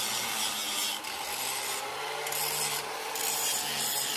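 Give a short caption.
Arc welding on a steel grill.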